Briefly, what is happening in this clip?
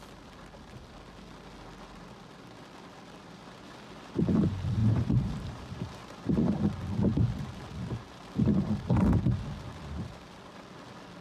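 Rain falling steadily on the car.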